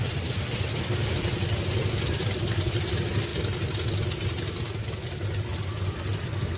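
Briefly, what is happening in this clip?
A group of motorcycles idling together at a standstill: a steady, continuous engine rumble.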